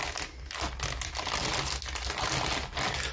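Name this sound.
plastic bag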